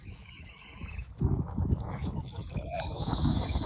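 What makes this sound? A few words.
wind noise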